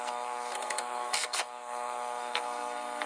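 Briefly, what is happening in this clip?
A portable generator hums steadily, with several short bursts of a drill driver driving screws through plywood siding into 2x4 framing.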